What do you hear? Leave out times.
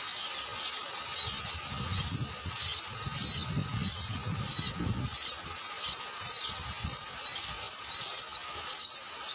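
Sooty-headed bulbul nestlings begging.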